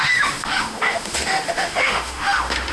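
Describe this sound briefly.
Farm poultry calling.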